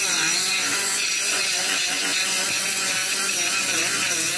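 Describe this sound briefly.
Dremel 4000 rotary tool running with its bit pressed into dry bonsai deadwood, grinding off dead bark and texturing the wood. Its whine keeps dipping and rising in pitch as the bit bites into the wood and eases off.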